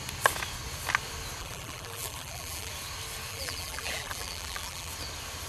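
Steady low wind rumble on the microphone, with two short sharp clicks about half a second in and a few faint high chirps.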